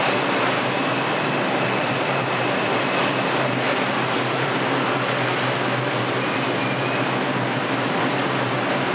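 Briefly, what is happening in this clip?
New York City Subway R142 train pulling into the station and slowing to a stop.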